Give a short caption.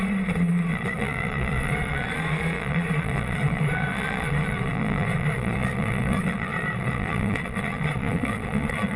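Rallycross car's engine at full race pace, its pitch climbing and dropping again and again as it accelerates, shifts and lifts for corners, heard from inside the cabin.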